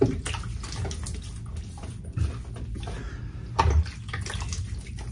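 Water splashed onto a face with the hands at a sink, wetting the beard for a shave: irregular small splashes and drips.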